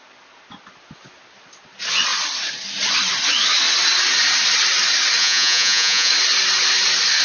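Cordless drill running with a twist bit boring into the base of a stainless steel pot, metal on metal with a steady high whine. It starts about one and a half seconds in, eases off briefly, then runs steadily. A few light handling clicks come before it.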